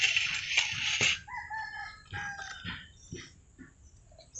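Chickens calling, a few short pitched calls a second and a half to three seconds in, after a brief rustling noise at the start.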